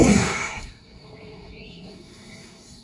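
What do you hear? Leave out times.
A school-bus roof escape hatch being unlatched and pushed open.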